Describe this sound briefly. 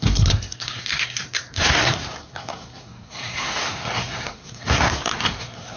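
Plastic packaging crinkling and rustling as plastic-wrapped collapsible water bags are handled and cleared away and a paper mailer is put down, with a few dull knocks.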